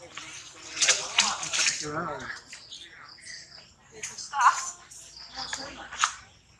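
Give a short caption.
Young long-tailed macaques squealing in short, sharp, high-pitched cries during a scuffle. The cries come again and again.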